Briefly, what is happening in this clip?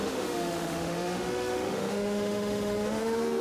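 Motors of an electrofishing boat running steadily: the outboard pushing the boat and the deck generator that powers the shocking gear.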